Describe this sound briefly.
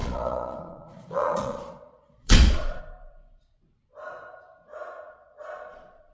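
A dog barking repeatedly in short, evenly spaced barks.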